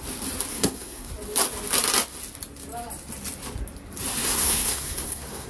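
Cardboard and plastic packaging being handled: a few short knocks and crackles, then a longer plastic rustle about three and a half seconds in, as a power amplifier in a plastic bag is pulled out of its box.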